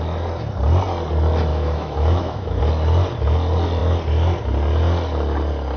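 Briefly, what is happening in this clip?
Yamaha Ténéré 250 single-cylinder engine pulling the motorcycle through a knee-deep creek.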